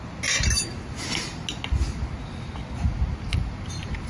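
A metal spoon and fork scraping and clinking inside an open tin can as food is scooped out. The loudest scrape comes about half a second in, followed by several short, sharp clinks.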